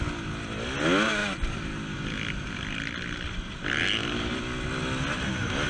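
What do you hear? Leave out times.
Motocross bike's engine heard close up from on board, revving hard, its pitch rising and falling again and again as the rider accelerates, shifts and backs off. Sharp knocks and rattles come through now and then.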